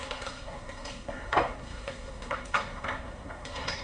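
Hands working among a motorcycle's side panel and wiring: a string of irregular light clicks and plastic rattles, the sharpest about one and a half seconds in, with a brief squeak near the end.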